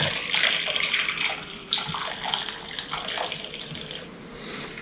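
Two-stroke petrol mix being poured into a demolition saw's open crankcase, a faint trickle of liquid for about four seconds with a few small knocks. It is flushing out shavings from the broken piston ring.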